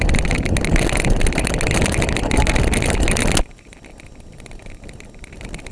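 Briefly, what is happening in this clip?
Mountain bike riding over rough, bumpy moorland ground, heard through a camera mounted on the bike or rider: a continuous rumble of tyres and wind on the microphone with frequent rattles and knocks.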